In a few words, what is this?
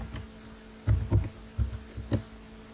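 computer mouse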